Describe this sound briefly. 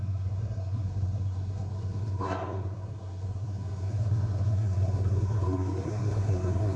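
Pair of GE AC44i diesel-electric locomotives drawing near at the head of a loaded iron-ore train: a deep engine rumble that slowly grows louder.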